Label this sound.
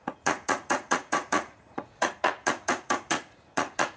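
hammer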